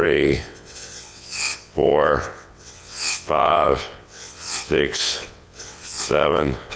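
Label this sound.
knife on whetstone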